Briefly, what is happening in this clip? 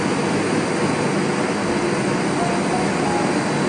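Industrial thermal laminating machine running, its rollers feeding laminating film.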